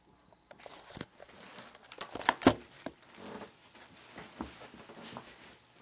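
Handling noise: rustling, bumps and clicks as a camera is moved and set down and a person shifts and settles in front of it, with a few sharp clicks about two seconds in.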